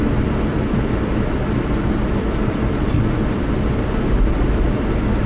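Hamilton Lancaster 17-jewel pocket watch movement ticking faintly with quick, even beats, its balance just fitted and running on only a light wind.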